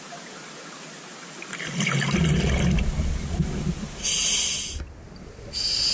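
Scuba diver's breathing through a regulator underwater: a burst of exhaled bubbles gurgling for about two seconds, starting about one and a half seconds in, then a hiss from the regulator on the in-breath, broken into two parts near the end.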